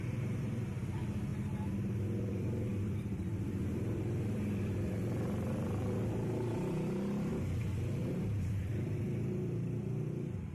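Small motor scooters and motorcycles passing close by in steady street traffic, their engines running continuously, with engine pitch rising and falling as riders go past.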